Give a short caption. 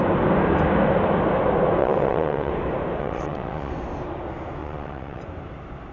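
Jet noise from an Airbus A380's four turbofan engines as the airliner rolls along the runway, a dense, steady roar.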